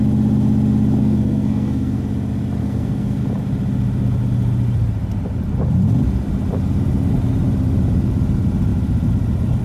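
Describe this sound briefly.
A 1974 Chevrolet Corvette's V8 engine running steadily on the road, heard from the open cockpit with the top off.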